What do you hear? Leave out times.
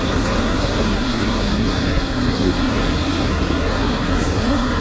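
Adventure motorcycle engine running under load on a gravel road.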